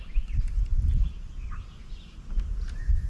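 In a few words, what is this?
bird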